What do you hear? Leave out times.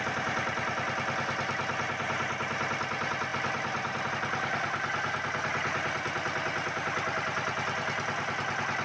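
Outrigger boat's inboard engine running steadily under way, a loud, even stream of rapid firing pulses.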